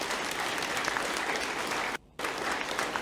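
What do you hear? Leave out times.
Audience applauding.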